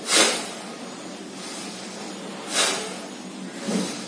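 Bhastrika pranayama (bellows breath): a man breathing forcefully through the nose, with the lungs filled fully and then pushed out under pressure. Two loud breaths come about two and a half seconds apart, with a fainter one near the end.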